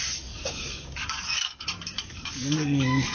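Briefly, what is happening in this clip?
Clicks and rustles of wires and a small switch being handled.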